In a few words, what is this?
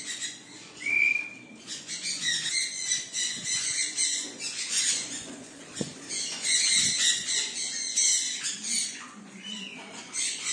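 parrot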